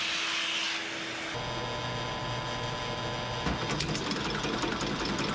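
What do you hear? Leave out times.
Bilt Hard 10-inch benchtop drill press, 3/4 hp motor turning slowly at 350 RPM, running while its bit cuts through a stainless steel exhaust bung.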